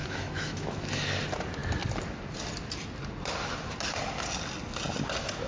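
A few sharp clicks about three and a half seconds in, from a retractable tape measure being handled, over faint room noise and a brief murmured word at the start.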